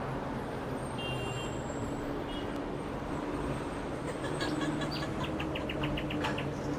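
Steady outdoor background rumble like distant traffic, with a bird's short high chirps and, about four seconds in, a quick run of repeated chirps.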